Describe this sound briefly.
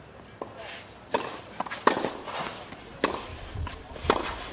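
Tennis rally on a clay court.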